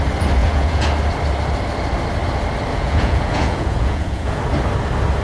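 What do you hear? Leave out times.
Model diesel locomotive running along a model railway layout: a steady low rumble.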